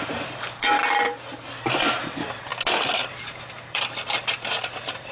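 A series of sharp clinks and clatters, about one a second, as hard objects are handled in a plastic tray on a workbench. Some strikes carry a short metallic ring.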